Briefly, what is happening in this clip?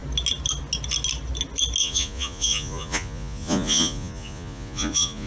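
Wooden lace bobbins clicking against one another as pairs are crossed and twisted in bobbin lacemaking. The light clicks come in irregular clusters, with a few louder knocks.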